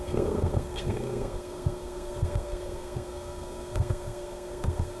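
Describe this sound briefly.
Steady electrical hum from a computer microphone setup, with several faint steady tones. Under it are irregular soft low thumps and a few faint clicks, from handling and mouse use near the microphone.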